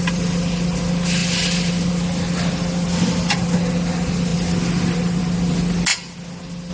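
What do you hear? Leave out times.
Light metallic ticks and taps from sheet-metal cabinet parts being handled and fitted.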